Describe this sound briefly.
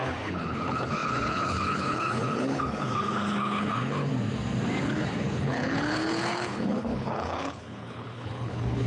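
Lamborghini Diablo's V12 engine revving hard as the car slides through drifts.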